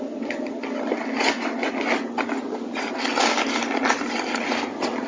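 A bag rustling and crinkling as a hand grabs and handles it, in irregular bursts that are busiest from about two and a half to four and a half seconds in.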